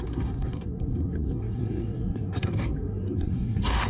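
Close-miked chewing of fried food, with small crunches and clicks of the mouth. A louder crackle comes near the end as the paper food box is handled.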